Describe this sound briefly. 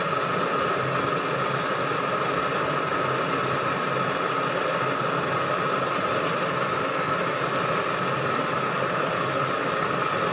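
A long metal spatula scrapes and knocks against a large metal pan while stirring thick coconut-milk rendang, in scattered clicks with a few louder knocks.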